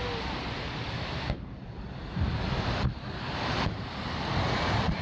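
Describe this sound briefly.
Aerial firework shells bursting over the sea.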